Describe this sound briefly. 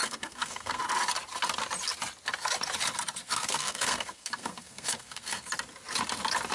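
Irregular clicks, clinks and rattles of hand work on a pickup truck's dashboard panels, with tools on the screws and trim, and keys jangling in the ignition.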